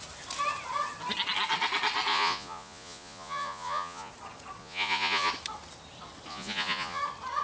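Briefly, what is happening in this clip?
Goats bleating repeatedly: about five wavering calls.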